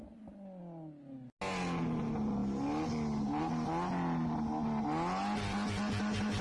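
Maruti Suzuki Zen engine through an aftermarket exhaust. The revs fall away, then after a brief break a louder car is revved up and down repeatedly.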